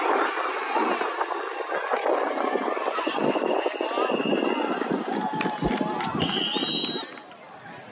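Overlapping shouts and chatter of players and sideline spectators at a youth flag football game, with a brief high steady tone shortly before the level drops near the end.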